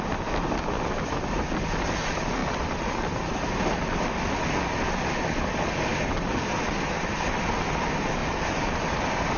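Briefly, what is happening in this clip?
Indian Railways express passenger train running along the line: a steady, loud rumble and rush of wheels on rails.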